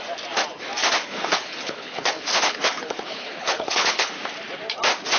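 Machine-gun fire on a shooting range: loud, sharp shots at uneven spacing, singly and in short clusters of two or three, a few per second.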